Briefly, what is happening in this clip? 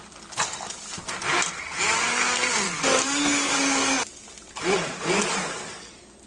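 Braun immersion blender puréeing chunks of cooked butternut squash in broth.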